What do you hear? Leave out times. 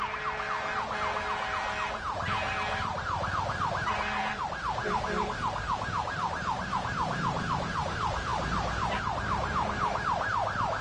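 Emergency vehicle siren on a fast yelp.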